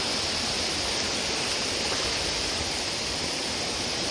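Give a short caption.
Creek water rushing over rock ledges and down a tiered waterfall.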